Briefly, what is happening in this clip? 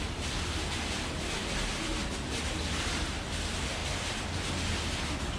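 Water from a Space Printer water clock's nozzle bar falling as lines of droplets and splashing into its basin.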